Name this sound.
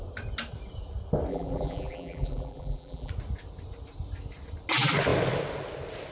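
rifle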